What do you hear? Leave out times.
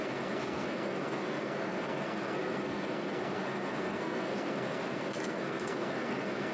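Steady whir of a fan or air blower, with a few light clicks of a scalpel and culture dishes being handled.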